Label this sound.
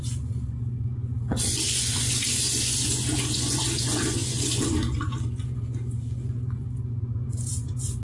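razor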